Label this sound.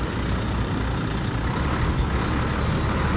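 truck engine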